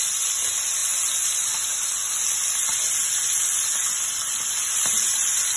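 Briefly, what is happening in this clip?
Beef steaks frying in butter in a pan: a steady sizzle with a few faint pops.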